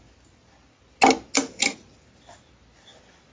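Three sharp clicks in quick succession about a second in, then a few faint ticks, from handling at the sewing machine's needle and presser-foot area while freeing caught threads.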